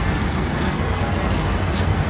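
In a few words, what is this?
car horn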